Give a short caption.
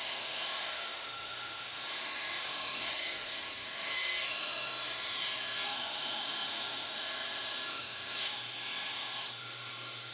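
Table saw running with its blade ripping a long sheet of plywood along its length: a steady motor hum under a continuous cutting noise.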